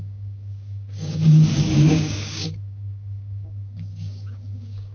Sound effects > Other
Tube Whirl
The weird sound you get when you spin a tube around. It's freaky! Sorry for the heavy breathing, it was a hot day. Recorded on a smart phone with the microphone at one end of the tube and the other end of the tube being whipped around in the stale, hot air of a stifling bedroom. Whirling tube. Yeah, no silly description this time, I'm just, I'm burning alive right now.